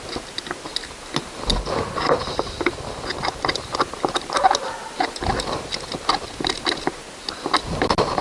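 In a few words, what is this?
screwdriver scraping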